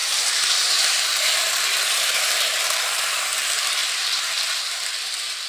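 Hornby Blue Rapier Class 395 model train running on its track: a steady running noise from the motor and wheels that fades near the end.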